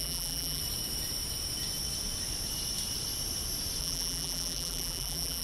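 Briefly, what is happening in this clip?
Steady, high-pitched drone of a tropical forest insect chorus, several layered pitches held without a break, over a low rumbling noise.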